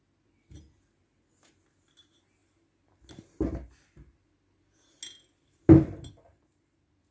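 Handling noises: a few separate knocks and clinks of hard objects being moved and set down on a surface. The loudest knock comes about six seconds in.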